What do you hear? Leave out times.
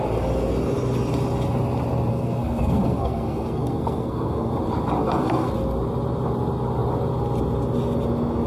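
Sumitomo hydraulic excavator's diesel engine running under load as it digs and loads clay into a dump truck, its note shifting in pitch a few times as the hydraulics work.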